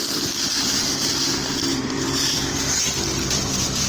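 A motor vehicle's engine running at a steady, even pitch, with a steady hiss above it.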